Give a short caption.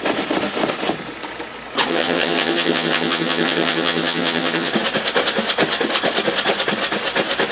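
Horsehair shoe brush buffing dried wax polish on a leather shoe in brisk, rapid strokes, the friction of the bristles on the leather working the wax up to a shine. The brushing stops briefly a few times.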